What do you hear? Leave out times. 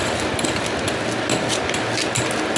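Steel hand pick striking and scraping broken concrete rubble and stones, an irregular run of sharp clinks and knocks with gritty scraping between them.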